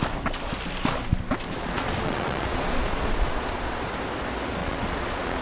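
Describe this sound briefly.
Steady rushing of water pouring into a partly frozen pond.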